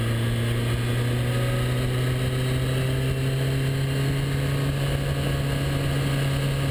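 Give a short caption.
Motorcycle engine running at a steady cruise, its note drifting gently up and down with the throttle through the bends, over a steady rush of wind and road noise.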